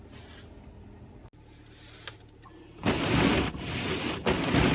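Inside a car with a steady low hum of the idling engine, then, about two-thirds of the way through, the windshield wipers start and scrape loudly over a windshield coated in ice, in rough, uneven bursts as the blades chatter across the frozen surface.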